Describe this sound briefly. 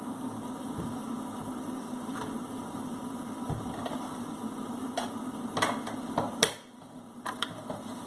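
Kitchen sink work: utensils, bowls and produce knocking and clattering against a stainless-steel sink and counter in scattered sharp clicks, over a steady low hum.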